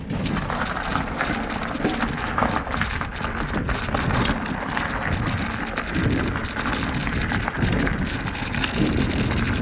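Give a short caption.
Bicycle being ridden along a rough dirt trail: tyres rolling over the ground with a continuous rustling noise, and many small clicks and rattles from the bike over bumps.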